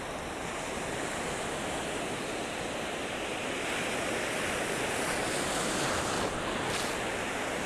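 Ocean surf washing and breaking in the shallows, a steady rush that slowly grows louder over the first few seconds, with wind buffeting the microphone. A brief sharp click sounds about seven seconds in.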